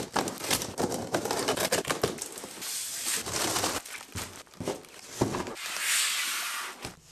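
A large cardboard shipping box being torn open. A quick run of sharp rips and snaps comes first, then longer tearing sounds about two and a half seconds in and again near the end.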